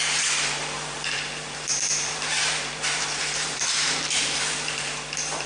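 Handheld whiteboard eraser rubbing across a whiteboard in repeated wiping strokes, a faint swish with each pass, about one stroke every half second to a second.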